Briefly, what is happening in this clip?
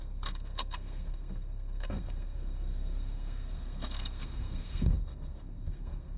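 BMW 535i's turbocharged straight-six running at idle.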